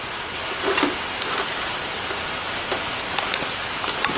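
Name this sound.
plastic bag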